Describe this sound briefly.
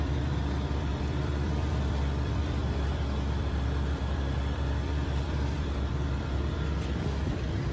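ATV engine running steadily while the ATV is ridden across a mowed field, a constant low hum with no revving.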